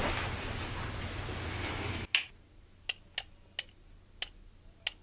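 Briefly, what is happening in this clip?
Sharp metallic clicks of a revolver being handled, about eight of them at uneven intervals, each standing alone over quiet.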